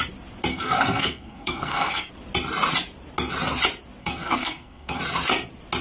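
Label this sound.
knife sharpening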